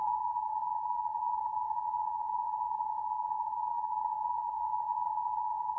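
Emergency Alert System two-tone attention signal: a steady dual-tone alarm that sounds about a third of half a second in and holds unchanged, announcing a tornado emergency warning.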